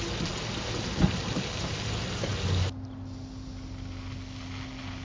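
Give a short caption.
Steady hiss of water spray from a lawn sprinkler.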